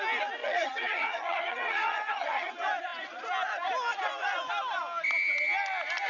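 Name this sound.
shouting crowd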